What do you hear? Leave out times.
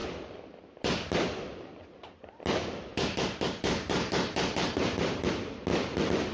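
Klasek Brocade War 25 mm consumer fireworks cake firing its brocade shots.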